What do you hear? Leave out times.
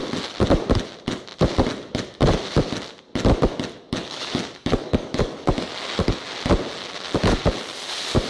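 Fireworks display fired close overhead: rapid, nearly continuous bangs and crackle from aerial shells and multi-shot cakes.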